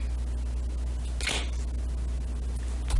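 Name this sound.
tarot cards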